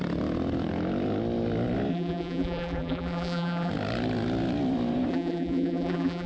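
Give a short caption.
Trail motorcycle engine running under load while being ridden off-road, its pitch rising and falling with the throttle, with two short drops in revs.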